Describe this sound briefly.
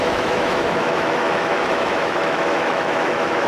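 Powered parachute's engine and propeller running steadily in flight, with rushing air noise over the microphone.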